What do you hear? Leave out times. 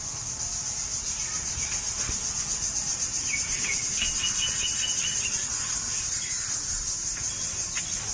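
A steady high chorus of insects trilling with a fast pulse, over which chickens call now and then with a few held calls.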